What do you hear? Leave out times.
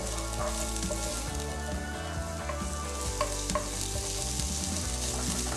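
Diced red onion and minced garlic sizzling in hot oil in a nonstick frying pan, the onion just added and beginning to soften.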